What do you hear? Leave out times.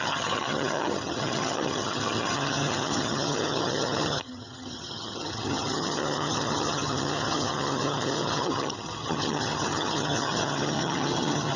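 Automated side-loader garbage truck's diesel engine running steadily.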